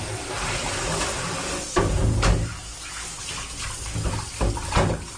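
Kitchen tap running through a spray head into a steel bowl of water in a stainless-steel sink, as hands rub and turn a raw pork neck under the stream. Louder splashes come about two seconds in and again near the end as the meat is handled in the bowl.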